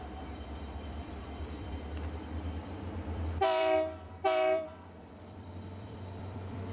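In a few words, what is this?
diesel locomotive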